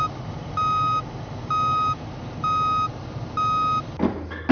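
Work truck's back-up alarm beeping steadily, about once a second, over the low rumble of the truck's engine as it reverses. A loud thump near the end.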